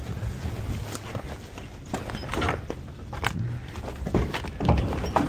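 Irregular footsteps and rustling of dry cardboard and brush as junk is gathered and carried, with scattered knocks.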